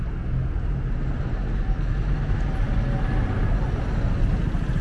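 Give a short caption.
Street traffic: a steady low rumble of cars.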